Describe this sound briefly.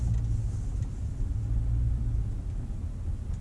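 Steady low rumble of a vehicle's engine and tyres heard from inside the cab while driving.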